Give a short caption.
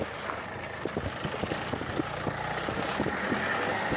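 A Peugeot van's engine as it drives slowly out through a gateway, growing louder as it comes closer.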